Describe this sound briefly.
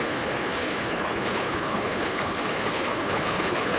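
Latex glove dipping-line machinery running.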